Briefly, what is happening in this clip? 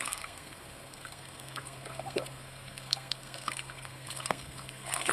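Shallow stream water trickling over rocks, with many small crackling clicks and a steady low hum underneath.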